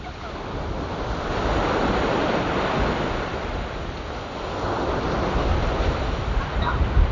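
Ocean waves breaking and washing up a sandy beach, the surf swelling twice, about two and a half and five and a half seconds in, with wind rumbling on the microphone.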